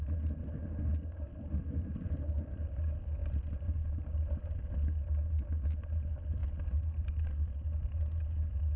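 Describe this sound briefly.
Wind buffeting a mountain bike's GoPro microphone as a steady low rumble, over the rolling noise of the tyres on a snow-covered gravel track. Scattered clicks and rattles come from the bike.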